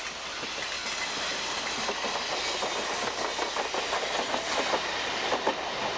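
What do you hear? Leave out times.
Nishitetsu Mo200 electric railcar running past, its wheels clattering over the rail joints.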